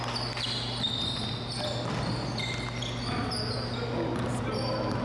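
Basketball being played on a hardwood gym court: sneakers squeaking in many short, high chirps and a ball bouncing, over a steady low hum.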